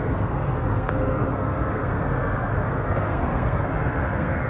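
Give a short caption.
Rural outdoor ambience: a steady low rumble.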